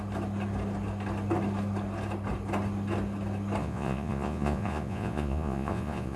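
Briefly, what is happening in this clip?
Midea front-loading washing machine's drum motor running with a steady hum as it turns the drum, the load of clothes tumbling inside with a rustle and scattered clicks.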